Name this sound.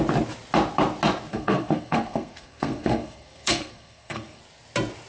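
spatula on pan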